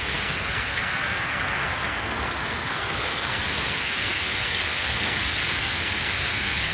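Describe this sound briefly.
Mountain waterfall and its drifting spray making a steady, even rushing hiss.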